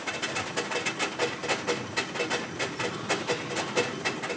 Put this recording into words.
Ambiente junto a la verja de una granja. Además de los sonidos ocasionales de los animales, destacan los ritmos producidos por un motor.